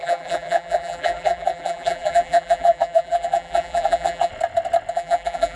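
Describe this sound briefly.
A motor's steady, rapidly pulsing drone, heard underwater.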